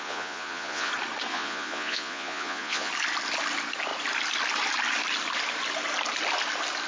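Lake water lapping faintly against a stone shore in small, irregular splashes that grow busier in the middle, over a faint low steady hum.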